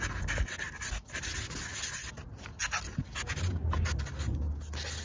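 Light scratching and rubbing from hands handling a small item, with scattered soft clicks.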